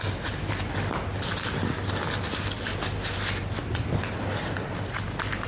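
Paper pages and card covers of a small, thick handmade junk journal being handled and flipped: soft rustling with an irregular string of light paper flaps and ticks, a few a little sharper than the rest.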